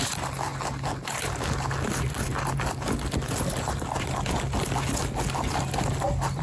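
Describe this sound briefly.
Domestic rabbit chewing a raw carrot close up: a rapid, irregular run of small crunching clicks.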